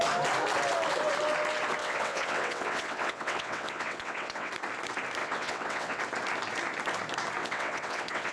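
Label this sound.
applause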